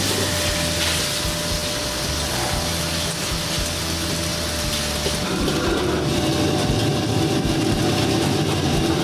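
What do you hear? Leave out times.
A commercial gas wok burner running at full blast with a steady rush, under the sizzle of sliced beef searing in a hot carbon-steel wok.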